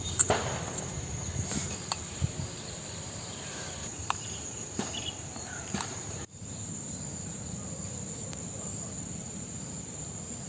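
Steady high-pitched chorus of field insects, with a few light taps scattered through the first half. The sound cuts off abruptly near the end.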